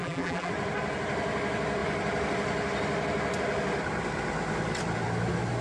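Single-tub top-loading washing machine on its spin cycle, the motor and drum running with a steady whir and hum as the tub spins a wet carpet dry. A stronger, lower hum comes in about two-thirds of the way through.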